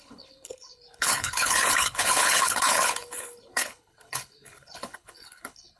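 Slate pencils clattering into a stainless steel bowl as a handful is dropped in: a dense rattle lasting about two seconds, starting about a second in, followed by a sharp click and a few scattered light clicks.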